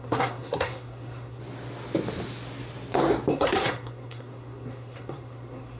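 A few short clicks and light knocks, most of them in a cluster about two and a half seconds in, over a faint steady hum.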